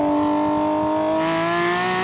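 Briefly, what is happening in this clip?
Porsche 992 GT3's naturally aspirated 4.0-litre flat-six heard at the tailpipes through a Valvetronic Designs stainless valved exhaust with 200-cell headers, while driving. The note climbs in pitch under acceleration and drops sharply at each upshift, several times over, with steadier cruising stretches in between.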